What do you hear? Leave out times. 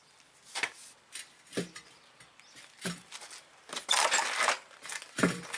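Steel tire irons clinking, knocking and scraping against a steel truck wheel as the tire bead is levered over the rim flange. Sharp metal clicks run throughout.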